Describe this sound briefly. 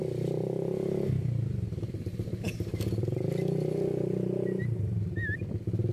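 Motor scooter engine running, its pitch dropping and climbing again a few times as the throttle changes. A few short, high bird chirps sound over it.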